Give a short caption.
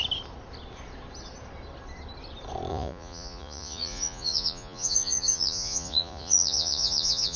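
Songbirds singing in the open air, with chirps, short phrases and several fast trills of rapidly repeated notes, over a faint low background rumble.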